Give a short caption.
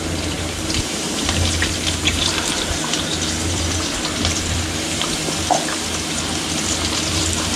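Breaded crappie fillets shallow-frying in hot vegetable oil in a wok.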